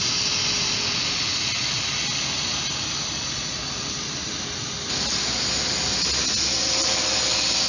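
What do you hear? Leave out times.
Z-scale model trains running on the layout: a steady hiss with the faint high whine of the tiny locomotive motors, slowly rising and falling in pitch.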